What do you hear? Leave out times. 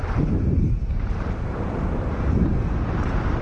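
Wind buffeting an action camera's microphone as a Canyon Strive enduro mountain bike is ridden fast down a dirt trail, mixed with its tyres rolling over dirt and the bike rattling. The noise is steady and loud, dropping away briefly several times.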